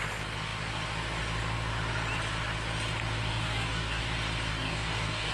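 Tractor engine running steadily while pulling a hay turner, a constant low hum with no change in pitch.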